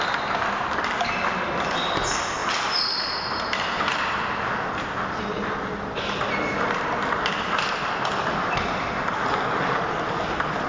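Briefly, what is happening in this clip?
Celluloid-type table tennis ball being struck by rubber-faced paddles and bouncing on a Stiga table during rallies: many short, sharp pings and clicks, irregularly spaced, over a steady background of hall noise.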